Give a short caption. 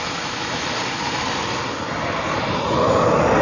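Twin electric ducted fans of an E-flite A-10 Thunderbolt II RC jet in flight: a high whine that bends up and down in pitch as the model flies around, over a broad rushing noise.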